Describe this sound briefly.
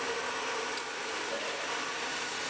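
Vacuum pump of a PVC membrane vacuum press running steadily, a loud even hiss with a faint whine, as the press pulls suction on the foil-covered cabinet door.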